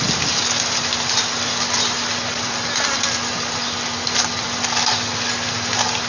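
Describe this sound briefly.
Fillet knife working through a yellowtail snapper, making irregular small clicks and scrapes as the blade runs along the backbone and rib bones and touches the wooden board, over a steady faint hum.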